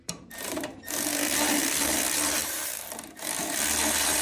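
Milwaukee cordless electric ratchet spinning a 3/4-inch socket to back out a bolt. The motor runs from about a second in, dips briefly about three seconds in, then runs again.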